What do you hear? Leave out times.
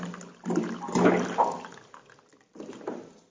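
Water running from a plastic water-dispenser spout into a plastic cup, in short spells, as the last water is drained from the dispenser.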